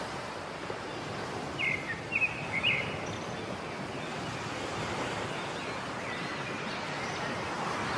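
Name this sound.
water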